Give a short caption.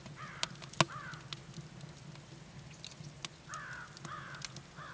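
Wood fire crackling in a cast aluminum chiminea.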